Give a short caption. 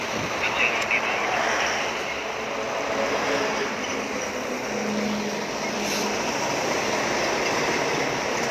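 Road traffic passing, its noise swelling and fading several times, with indistinct voices underneath.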